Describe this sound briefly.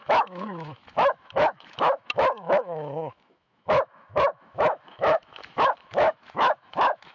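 A young moose-hunting dog barking at bay on a moose, heard close up from its own harness.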